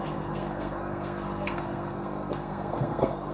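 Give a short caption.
Lemon half being pressed and twisted on a glass citrus reamer: soft, irregular squishing and small clicks of juice being squeezed out, over a steady low hum.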